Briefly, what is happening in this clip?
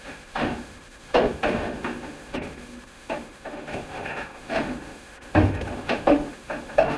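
New aluminium radiator being lowered and fitted into a 1966 Ford Mustang's engine bay: scattered knocks, clunks and scrapes as it is handled against the body.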